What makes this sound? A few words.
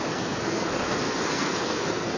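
ship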